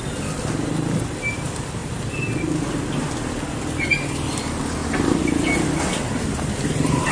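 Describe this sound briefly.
Engines idling with a steady low hum, with a few short high chirps over it.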